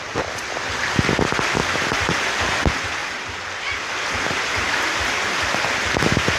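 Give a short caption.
Steady rush of a small mountain stream.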